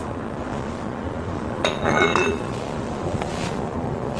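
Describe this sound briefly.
Steel parts of a shear tool and the sheared specimen clinking together as they are handled.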